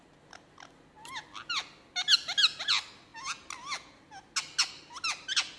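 Indian ringneck parrot giving a rapid string of short, high squeaky chirps, loudest about one and a half to two and a half seconds in.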